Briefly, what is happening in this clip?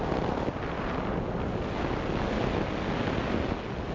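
Steady wind rushing over a helmet camera's microphone as a skydiver descends under an open parachute.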